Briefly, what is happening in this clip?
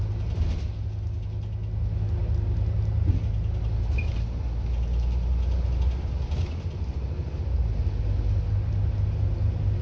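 Scania N230UD double-decker bus with an Alexander Dennis Enviro400 body, under way and heard from the upper deck: a steady, deep diesel rumble from its rear-mounted nine-litre five-cylinder engine that swells and eases with the driving. A few brief rattles and clicks from the bodywork come through.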